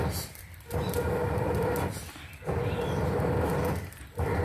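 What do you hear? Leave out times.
Blowing through a metal blow pipe into a wood fire to fan the flames.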